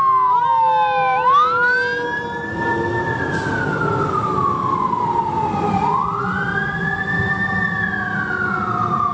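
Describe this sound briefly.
Fire engine with a steady low engine rumble.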